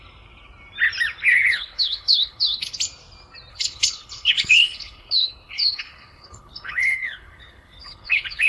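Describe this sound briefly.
Songbirds chirping and singing: a near-continuous run of short, varied, high-pitched phrases with only brief gaps between them.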